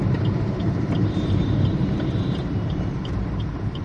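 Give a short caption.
Road noise inside a moving car's cabin.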